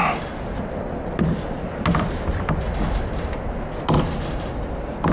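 Wooden gate frame knocking and clunking as it is handled on its hinges and swung shut against the post: about six sharp wooden knocks at uneven intervals, with a short scuffing noise at the very start.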